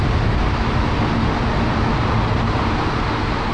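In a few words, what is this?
car interior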